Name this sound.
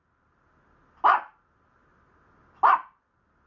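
dog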